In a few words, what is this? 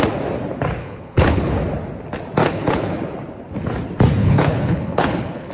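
fireworks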